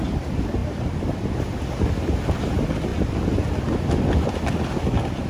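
Strong gusty wind buffeting the microphone: a loud, uneven low rumble.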